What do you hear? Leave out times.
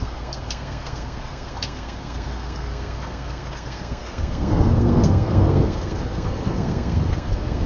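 Steady rain falling in a thunderstorm.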